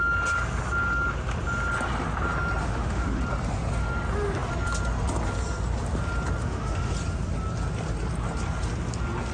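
A vehicle's reversing alarm beeping: one short high beep about every two-thirds of a second, over a steady low vehicle rumble.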